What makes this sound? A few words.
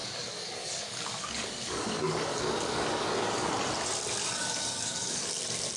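water tap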